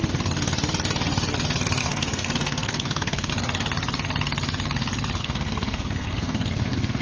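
Engine of a racing ketinting longtail boat running flat out, a steady, rapidly pulsing engine note.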